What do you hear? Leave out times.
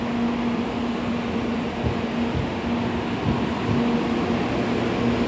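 Early N700-series Shinkansen train pulling out of the platform, its cars rolling past close by with a steady rumble over a low steady hum.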